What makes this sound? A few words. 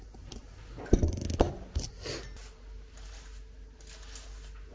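knocks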